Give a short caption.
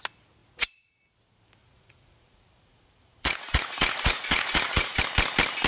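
Metallic clicks and a sharp clack of handling a Freedom Ordnance FX-9 9mm straight-blowback carbine.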